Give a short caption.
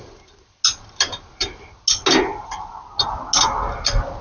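Irregular metallic clicks and clinks of hand tools and small metal parts being handled and set down.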